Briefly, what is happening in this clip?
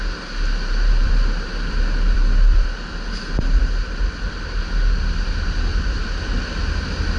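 Wind buffeting the microphone with a low, uneven rumble over the steady hiss of small surf breaking on a sandy beach.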